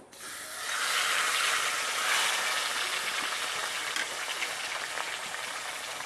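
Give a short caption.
A large fish head frying in hot oil in a wok.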